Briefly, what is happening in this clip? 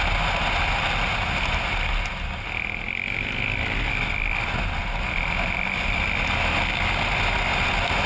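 KTM 990 Adventure's V-twin engine running under way with heavy wind rush on the camera, its pitch rising and falling with the throttle.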